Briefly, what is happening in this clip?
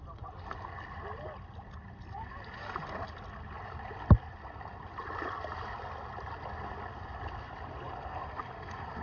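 Water sloshing and gurgling against a small boat's hull as a grey whale moves alongside, over a steady low rumble.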